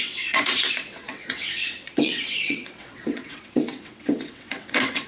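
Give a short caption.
A screwdriver driving a screw into the plastic wall of an ice box, with a series of short hollow knocks and clicks as the hand turns and regrips.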